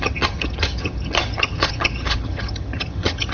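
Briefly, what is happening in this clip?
Close-miked eating of spicy mixed cold noodles (bibim naengmyeon).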